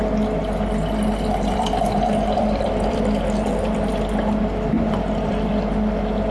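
Uncarbonated beer pouring from a stainless-steel keg tap into a glass in a steady, fairly quiet stream, with a click as the tap opens at the start. A faint steady hum runs underneath.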